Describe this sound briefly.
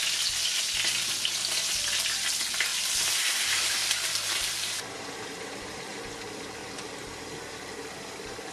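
Potstickers sizzling loudly and steadily as they fry in oil in a non-stick pan.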